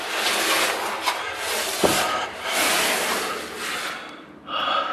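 A climber's heavy breathing mixed with the rubbing of clothes and camera handling, coming in long waves, with a sharp knock about two seconds in.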